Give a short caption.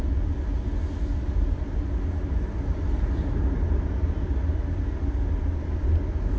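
Car driving at highway speed, heard from inside the cabin: a steady low rumble of road and tyre noise.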